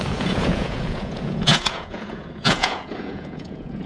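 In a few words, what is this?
shotgun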